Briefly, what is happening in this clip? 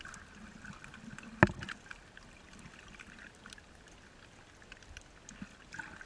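Muffled water noise picked up underwater through a camera housing.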